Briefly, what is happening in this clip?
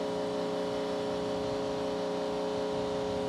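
Pressure washer running, its pump motor humming a steady tone under the hiss of the water jet.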